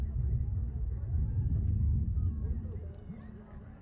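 Distant, scattered voices of players and spectators around a ballfield, over a strong low rumble that fades after about three seconds.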